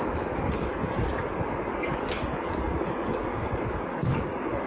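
Close-miked mouth sounds of drinking from a plastic bottle: sips and swallows with small wet mouth clicks, over a steady background hiss. A soft thump about three and a half seconds in as the bottle is set down on the table.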